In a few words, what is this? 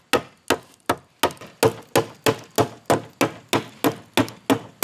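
chisel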